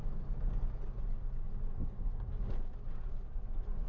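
Steady low drone of a truck's engine and tyres on the road, heard from inside the cab while driving, with a couple of faint knocks about halfway through.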